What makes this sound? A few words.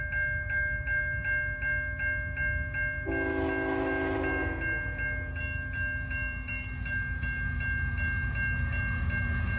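train horn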